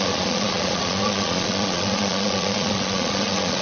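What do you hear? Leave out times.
Steady hum of a running motor or appliance.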